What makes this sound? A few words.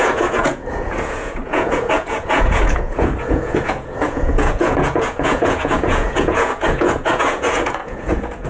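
utility knife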